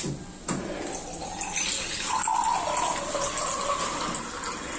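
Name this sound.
water tap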